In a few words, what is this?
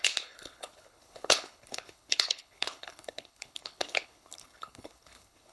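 food packaging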